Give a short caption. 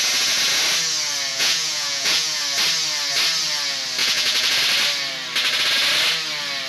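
Race-tuned Yamaha RX-King two-stroke single-cylinder engine, bored to 140cc, revved in quick repeated throttle blips, each rising sharply in pitch and falling back.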